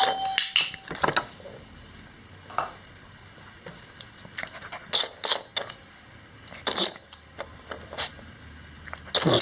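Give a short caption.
Irregular sharp clicks and clattering as a small terrier paws and noses at a battery-powered push-button dog toy on a wooden floor, in several quick clusters.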